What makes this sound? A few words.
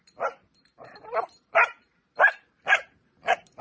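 dog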